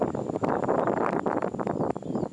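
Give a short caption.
Wind buffeting the camera microphone.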